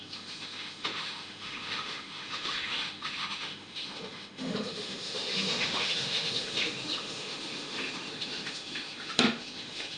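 Tap water running into a steel pot as chopped onions are rinsed, the water splashing and swirling unevenly. About a second before the end comes a single sharp knock.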